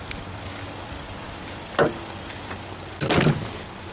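Hand crimping pliers squeezing a marine heat-shrink butt connector onto 18-gauge wire: a sharp metallic click about two seconds in, then a louder clatter of clicks about a second later.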